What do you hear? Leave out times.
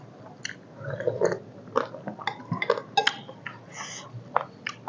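People chewing and eating chicken soup with lettuce, close-miked: many short mouth clicks and smacks scattered throughout.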